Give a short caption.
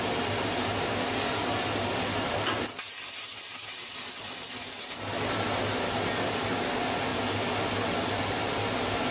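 Automated circle welder running a stitch-weld cycle.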